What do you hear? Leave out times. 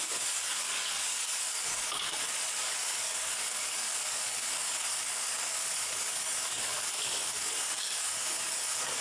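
Steady hiss of steam from wood-steaming chests.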